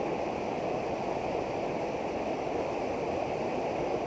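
Water pouring over a small weir into a swift, swollen river: a steady rushing noise with no breaks.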